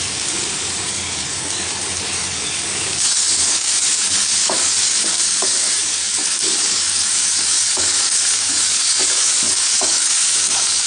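Onion, tomato and spice masala sizzling in oil in a non-stick pan while a wooden spatula stirs it, being sautéed until the raw smell of the spices goes. The sizzle gets louder about three and a half seconds in, and after that the spatula scrapes and taps the pan every second or so.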